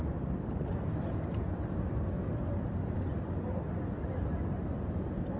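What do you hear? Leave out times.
Steady low rushing of wind on the microphone and water moving around a kayak's hull on a choppy river.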